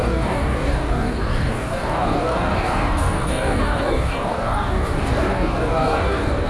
Yilan Station, Taiwan - On the platform
On the platform waiting for the train, Station broadcast messages, Trains arrive at the station, Binaural recordings, Zoom H4n+ Soundman OKM II
Yilan County, Taiwan, 8 November 2013, 12:03